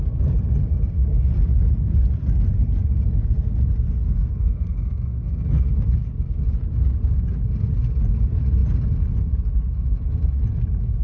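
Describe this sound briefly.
Steady low road noise of tyres on a gravel road, heard inside the cabin of a Rivian electric vehicle.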